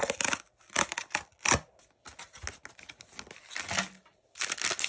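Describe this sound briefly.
Plastic and foil sweet wrappers crinkling and tearing as they are opened, in long bursts.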